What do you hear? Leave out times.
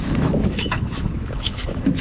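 Wind buffeting the microphone and water moving around a fishing boat, with many small clicks and knocks scattered throughout.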